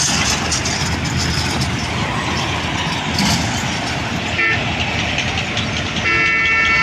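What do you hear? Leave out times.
Heavy truck hauling a loaded lowbed trailer pulls away.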